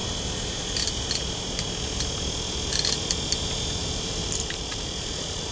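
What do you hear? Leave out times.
Rain drips tapping on an ice-fishing shelter, a scatter of light, irregular ticks over a faint steady hiss.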